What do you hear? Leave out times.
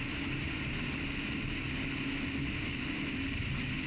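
Mercury-powered Motion Powerboats 43GT catamaran running steadily at high cruising speed: a constant engine tone under loud, ragged wind and water rush.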